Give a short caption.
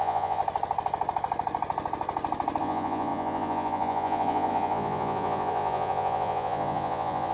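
Single-cylinder diesel engine of a công nông two-wheel-tractor cart chugging with rapid, even firing pulses as it hauls a heavy load of fresh cassava up a slope.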